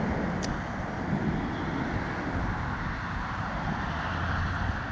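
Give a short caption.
Steady outdoor noise of wind on the microphone, with a low traffic rumble that swells and fades.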